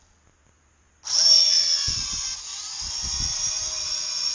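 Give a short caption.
Small quadcopter drone's motors and propellers whining in three spells.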